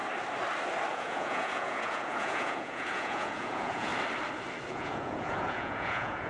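Loud, steady jet engine noise from an RAF Harrier's Rolls-Royce Pegasus vectored-thrust turbofan as the jet flies low overhead, swelling and easing slightly.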